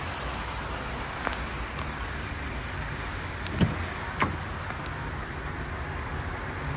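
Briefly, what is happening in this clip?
Steady low rumble of motor-vehicle noise.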